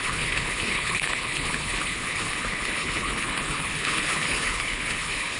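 Whitewater rapids rushing steadily around a raft, with one sharp knock a little over half a second in.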